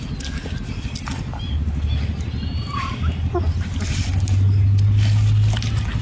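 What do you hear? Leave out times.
Wet fishing net being handled and picked through by hand: rustling and a few sharp clicks over a steady low rumble, with a few short animal calls.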